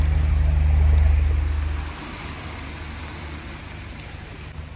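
Low steady rumble of a moving vehicle, with a fainter hiss above it; the rumble drops away about two seconds in, leaving a quieter hiss.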